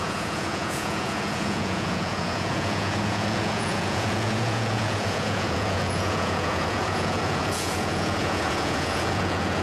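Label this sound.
truck engine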